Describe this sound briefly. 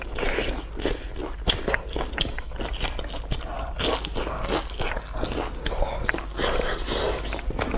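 Close-miked biting and chewing of deep-fried, crumb-coated cakes: a dense, continuous run of crisp crunching crackles from the fried crust between wetter chewing sounds.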